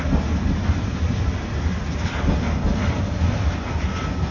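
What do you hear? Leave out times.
Electric passenger train rolling into a station platform on the next track, a steady low rumble with scattered rail clicks.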